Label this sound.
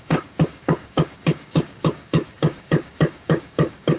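fish toy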